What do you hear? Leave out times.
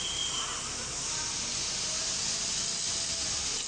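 Cab interior noise of a private bus moving slowly: a steady engine rumble under an even noisy hiss, with a faint murmur of people outside.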